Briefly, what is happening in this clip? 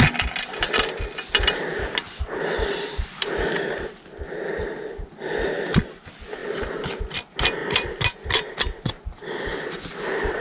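A person breathing hard in a steady rhythm, with bursts of sharp clicks and rattles from gear and steady low thumps.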